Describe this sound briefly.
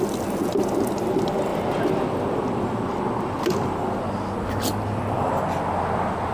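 Water dripping and trickling off a freshly hosed mobility scooter as it is handled.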